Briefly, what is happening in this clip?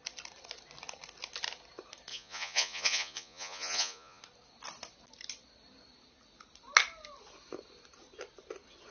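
Close-miked eating sounds: crunchy bites and chewing.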